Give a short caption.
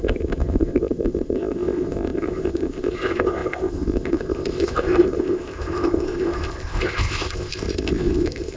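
Muffled, continuous underwater water noise picked up by a camera held below the surface as a diver swims.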